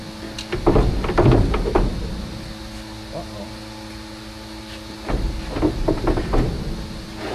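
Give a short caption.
Truck batteries being handled and set into a steel battery box. Irregular clunks and knocks come in two spells.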